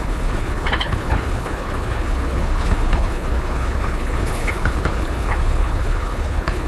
cologne, maybachstrasse, grosse schaukel
nachmittags- schritte in kies, schwingen auf grosser synchronschaukel, im hintergrund ballschüsse gegen hauswand
soundmap nrw - social ambiences - sound in public spaces - in & outdoor nearfield recordings